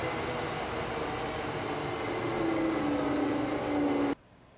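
Extrema EP-216 top-and-bottom planer running with its helical cutterheads driven by 20 hp and 10 hp motors: a steady whirring hum with several steady tones. It cuts off suddenly about four seconds in.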